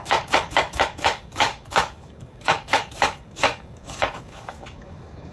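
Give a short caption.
Kitchen knife chopping food on a cutting board: separate, irregularly spaced chops.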